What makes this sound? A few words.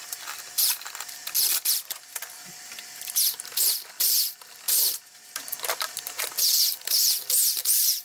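impact wrench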